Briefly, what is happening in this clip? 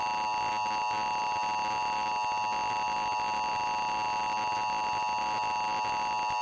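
Emergency Alert System attention signal.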